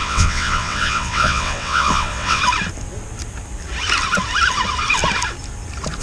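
Spinning reel being cranked to bring in a hooked catfish: the reel's gears and line whir in spells of one to three seconds with short pauses between them.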